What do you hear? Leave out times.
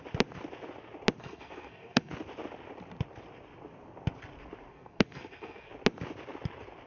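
A 48-shot consumer fireworks cake firing in steady succession.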